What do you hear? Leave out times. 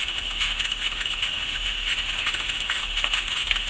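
Plastic exercise wheels spinning as highland streaked tenrecs run in them: a steady rapid pattering and rattling of small feet and turning wheels.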